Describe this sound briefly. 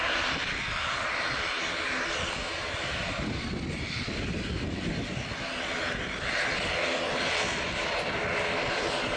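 ATR 72-600's twin turboprop engines running as the airliner taxis: a loud, steady engine noise over a low propeller hum.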